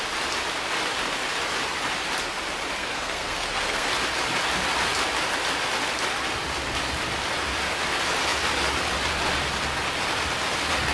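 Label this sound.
thunderstorm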